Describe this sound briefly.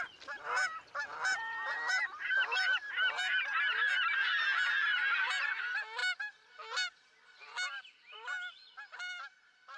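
A flock of geese honking.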